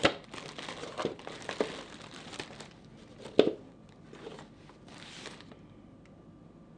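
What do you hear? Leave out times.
Clear plastic film crinkling and tearing as it is stripped off a new wooden steamer basket.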